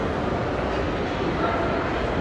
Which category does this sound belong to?
Soundscapes > Indoors